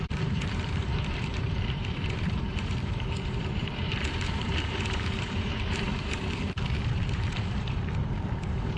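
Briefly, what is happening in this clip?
Bicycle tyres rolling over a crushed-limestone trail surface: a steady rumble with a fine gravelly crackle.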